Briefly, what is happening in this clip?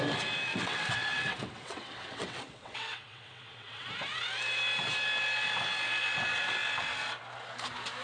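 Cordless caulking gun's electric motor whining steadily as it drives adhesive out of a tube.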